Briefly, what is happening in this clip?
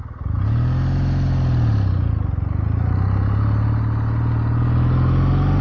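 Kawasaki W650 air-cooled parallel-twin engine pulling away and accelerating through the gears, its pitch climbing and dipping at each shift while wind rush grows with speed.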